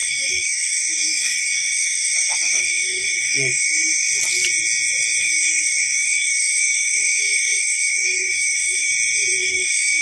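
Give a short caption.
Steady high-pitched chorus of night insects, several pitches sounding at once without a break.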